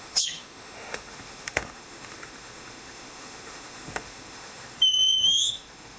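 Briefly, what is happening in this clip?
Congo African grey parrot whistling with a few clicks.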